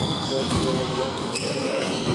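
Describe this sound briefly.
Basketball dribbling on a hardwood gym floor, with running footsteps, short high sneaker squeaks and players' shouts, all echoing in a large hall.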